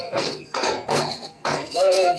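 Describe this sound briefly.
Metal ladle scraping and knocking against a metal wok as spices are stirred.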